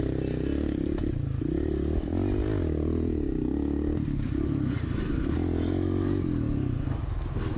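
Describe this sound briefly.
Kawasaki KLX dirt bike's small single-cylinder four-stroke engine heard onboard.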